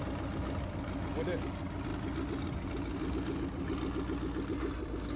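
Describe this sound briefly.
A pickup truck's engine idling steadily, with a low rumble and a rapid clatter.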